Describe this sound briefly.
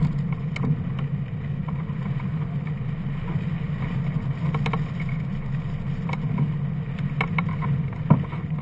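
Rushing airflow on a hang glider's mounted camera in flight.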